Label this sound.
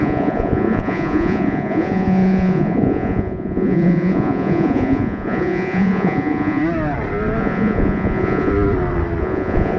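dirt bike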